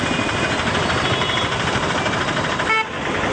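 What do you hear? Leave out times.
Road traffic noise with vehicle engines running and horns honking.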